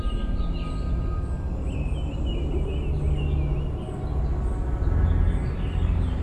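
Small birds chirping and twittering over a steady low rumble; the rumble swells about five seconds in. A faint held tone fades out in the first two seconds.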